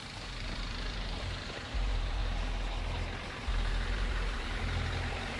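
Vehicle engine and road noise: a steady hiss with a deep rumble that jumps louder twice, about two and nearly three and a half seconds in.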